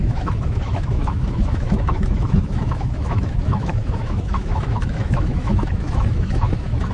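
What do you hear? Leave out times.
Horses' hooves clip-clopping at a steady pace over the continuous low rumble of a horse-drawn carriage rolling along.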